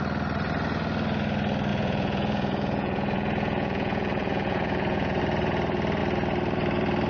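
Walk-behind two-wheel tractor's engine running steadily while its rotary tiller works the damp clay-court sub-base, milling it at the front and pulverising it at the rear.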